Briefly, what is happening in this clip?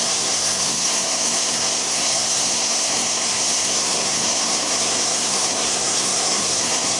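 Large TDW 350D extrusion blow moulding machine running: a loud, steady mechanical drone with a strong high hiss and a few faint steady tones.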